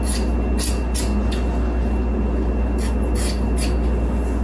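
Scissors snipping through woven fiberglass cloth: a few short, crisp cuts near the start and another few about three seconds in, over a steady low hum.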